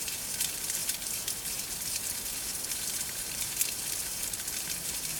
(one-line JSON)
{"title": "Our living room, Katesgrove, Reading, UK - silkworms in the living room", "date": "2014-08-18 01:00:00", "description": "Another recording of the silkworms. They are growing very fast, and now they are bigger, their tiny feet sound louder. You can begin to hear in this recording why sericulturists refer to the restful, peaceful sound of raising silkworms, and also the comparisons of the sounds of the worms with the sound of rain. The main sound is produced by their claspers (feet) rasping against the thick mulberry leaves.", "latitude": "51.44", "longitude": "-0.97", "altitude": "53", "timezone": "Europe/London"}